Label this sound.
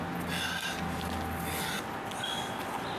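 ambience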